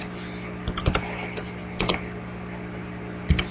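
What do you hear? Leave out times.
Irregular clicks of a computer keyboard and mouse, single taps and small clusters, over a faint steady hum.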